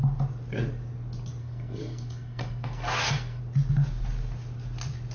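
Hands handling a cardboard trading-card box on a table: a few short knocks and a longer rubbing scrape about two and a half seconds in, over a steady low hum.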